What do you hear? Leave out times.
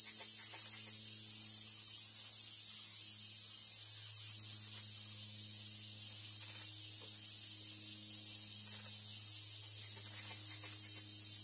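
Forest insect chorus: a continuous high-pitched shrill trill that holds steady throughout, with a low steady hum beneath it.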